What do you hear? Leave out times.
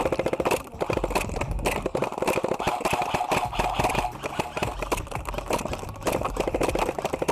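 Airsoft electric rifles firing full-auto in long bursts with brief pauses.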